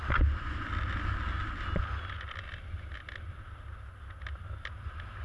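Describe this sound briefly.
Wind rushing over an action camera's microphone in paraglider flight: a steady low buffeting rumble with a hiss of airflow. A few sharp knocks.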